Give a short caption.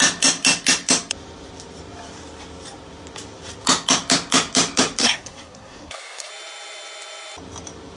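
Mallet blows on sheet steel clamped in a bench vise, in two quick runs of about eight even strikes each, bending the plate. Later come scattered short metalworking noises: brief scraping bursts and knocks.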